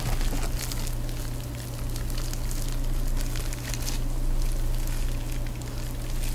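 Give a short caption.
Bubble wrap squeezed and rubbed between fingertips.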